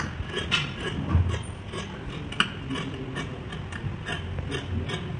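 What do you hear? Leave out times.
Large tailor's shears cutting through thick white fabric.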